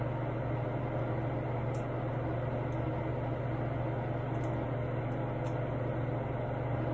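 Steady low hum with an even hiss of room noise, and a few faint ticks.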